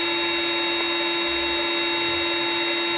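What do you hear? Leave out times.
TP Power 2450 kV brushless RC motor spinning unloaded at about 20,300 rpm on a motor analyzer during a kV test. It gives a steady electric whine with no change in speed, and it measures close to its rated kV.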